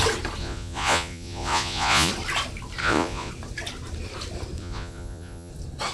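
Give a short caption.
Bathwater splashing and sloshing in a bathtub as a husky puppy is bathed.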